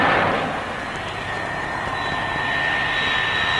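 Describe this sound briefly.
Turbofan engines of a VFW-614 jet airliner (Rolls-Royce/Snecma M45H) running steadily: a rushing jet noise with two high whining tones, the higher one slowly sinking in pitch.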